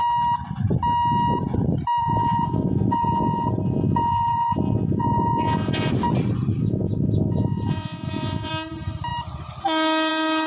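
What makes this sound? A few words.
train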